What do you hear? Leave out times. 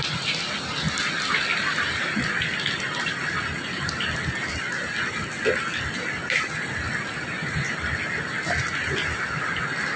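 Steady rush of falling water from a waterfall, fairly faint.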